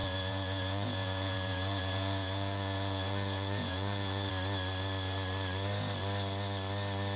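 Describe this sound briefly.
CHING YEE CY80 mini power tiller's small engine running steadily under load as its rotary tines churn through weedy soil. The engine note wavers slightly as the tines bite, with occasional faint knocks from soil and roots.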